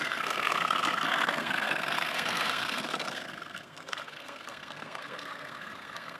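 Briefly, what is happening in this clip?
Radio-controlled model delivery van running past close on a concrete path, louder as it nears.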